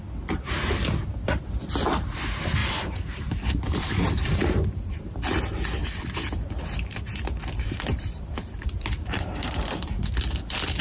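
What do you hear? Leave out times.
Hands working with paper and packaging: rustling and tearing.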